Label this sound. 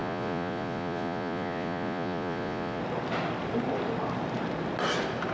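simmering pot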